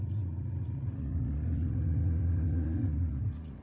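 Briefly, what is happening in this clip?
An emergency vehicle's siren wails, falling in pitch.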